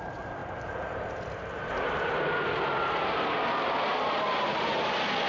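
Formation of six Blue Angels F/A-18 Hornet jets flying past: a loud jet roar that swells sharply about two seconds in, with a whine that falls steadily in pitch as they go by.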